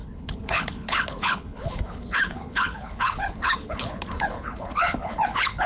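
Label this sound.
dog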